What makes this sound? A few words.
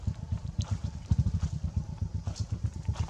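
engine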